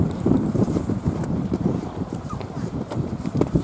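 Wind buffeting the microphone: an irregular low rumble with uneven gusting thumps.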